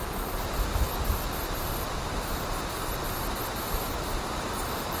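High-pitched insect chirping in repeated on-off trills, over a faint low rumble.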